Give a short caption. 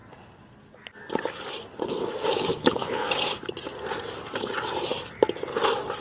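Hands rubbing masala powder into small whole fish in a metal pot.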